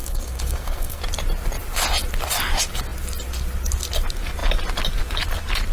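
Close-miked biting and chewing of a sticky meat-filled glutinous rice dumpling (zongzi), with many short mouth clicks.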